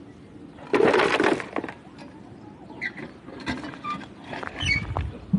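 Dirt and gravel scraped up by a homemade lever digger and tipped into a plastic toy dump truck's bed: a rattling burst about half a second in, followed by scattered small clicks and a few faint high chirps.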